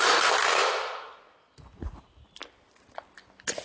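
Magazine release on an AR-pattern rifle pressed, then a loud clack with a quick rattle that dies away over about a second as the magazine comes free and drops. A few faint clicks of the rifle being handled follow.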